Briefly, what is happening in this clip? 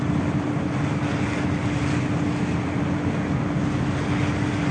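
Heavy rain pouring steadily onto wet pavement and parked cars, with a steady low hum running underneath.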